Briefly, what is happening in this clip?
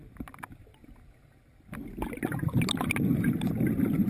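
Scuba diver breathing underwater.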